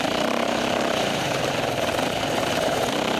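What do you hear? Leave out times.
Dirt bike engine running hard, heard close up from on board, its pitch rising and falling continually as the throttle is opened and closed over rough ground.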